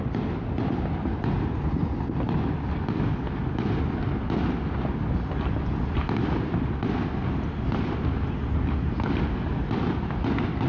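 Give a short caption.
Fireworks and firecrackers going off all over the neighbourhood: a steady stream of irregular bangs and pops at many distances, one after another.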